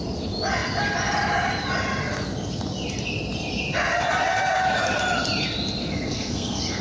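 Rooster crowing twice: a long crow about half a second in, then a second, louder crow around three and a half seconds in.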